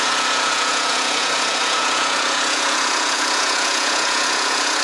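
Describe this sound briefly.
Engine of a riding crop-spraying machine running steadily and loudly, heard close up while the machine works along the crop rows.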